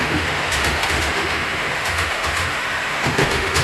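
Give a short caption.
H0-scale model train coaches rolling over the track, a low rumble with frequent light clicks of the wheels over rail joints, and a low cooing sound beside it.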